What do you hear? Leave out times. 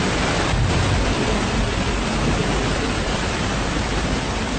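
A loud, steady rushing hiss.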